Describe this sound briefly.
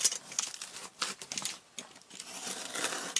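Box cutter slicing and scraping through packing tape on a cardboard box, with many sharp irregular clicks and crackles of tape and cardboard.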